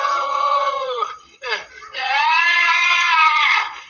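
A person's voice in two long, high-pitched wailing cries, each drawn out for over a second with the pitch rising and falling. The second cry is louder.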